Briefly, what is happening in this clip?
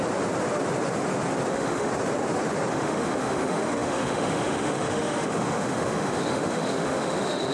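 Steady rushing outdoor noise by a river.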